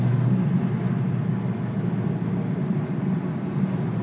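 Steady drone of a car's engine and road noise heard from inside the cabin while driving.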